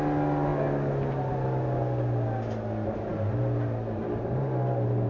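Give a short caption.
Hyundai Genesis Coupe race car engine heard from inside the stripped cockpit, revs climbing steadily under acceleration.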